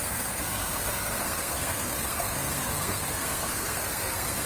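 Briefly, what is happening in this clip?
Water-fountain jets spraying up and splashing down into a pond: a steady rush of falling water.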